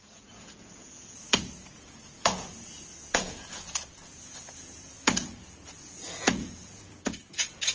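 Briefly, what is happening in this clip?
A small axe chopping through tandoor-roasted meat on a wooden block: sharp chops at uneven intervals.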